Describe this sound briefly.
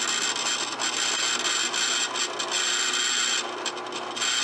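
Drill press running a homemade flat-ground cutter that scrapes metal from the squish band of a two-stroke cylinder head.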